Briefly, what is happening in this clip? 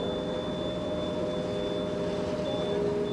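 A Magirus fire-engine aerial ladder running its engine and hydraulic drive as it lowers the rescue basket, a steady mechanical drone with a steady whine over it.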